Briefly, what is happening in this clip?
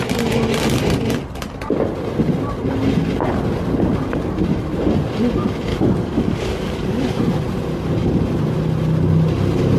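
Ground fountain firework spraying sparks.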